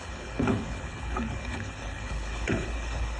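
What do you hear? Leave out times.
A metal fork knocking and scraping against a frying pan while stirring and pressing slices of tomato cooking in oil. There are scattered single taps.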